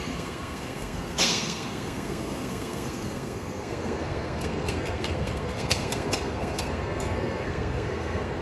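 Amtrak train rumbling steadily in the covered station trackway, a little louder after the midpoint. There is a brief hiss about one and a half seconds in and a quick run of sharp clicks in the middle.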